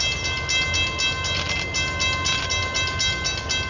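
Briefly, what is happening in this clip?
Western Cullen Hayes mechanical crossing bell ringing with rapid, evenly spaced strokes, each stroke leaving a sustained metallic ring.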